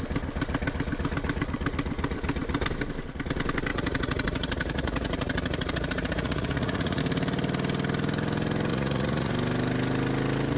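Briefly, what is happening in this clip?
Motorcycle engine running steadily while riding.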